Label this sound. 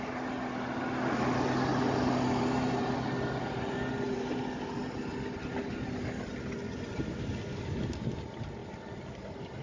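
tractor engine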